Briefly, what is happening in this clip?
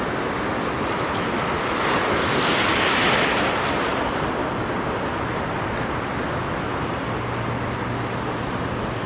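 Sea surf breaking and washing ashore in a swell of about a metre, with wind buffeting the microphone.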